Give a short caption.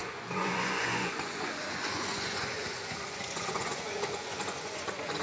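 Auto-rickshaw (three-wheeler) engine revving hard as it accelerates.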